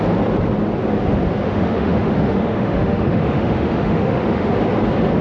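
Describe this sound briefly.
Steady rushing noise of wind and ship's machinery on the aft deck of an anchored ship, with a constant low hum underneath. It stays unbroken throughout.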